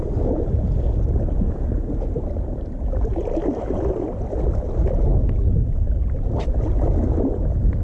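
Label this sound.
sea waves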